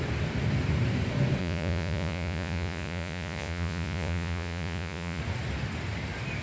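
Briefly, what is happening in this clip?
Thunderstorm ambience.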